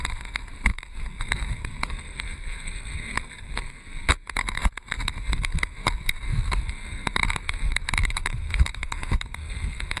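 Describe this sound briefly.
Water rushing and spraying against a towed inflatable tube as it skims across a lake, with wind on the microphone.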